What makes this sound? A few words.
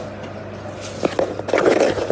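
static, cardboard box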